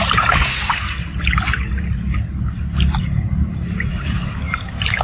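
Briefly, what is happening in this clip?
Water sloshing and splashing as macaques swim and dive in a pool, over a steady low rumble.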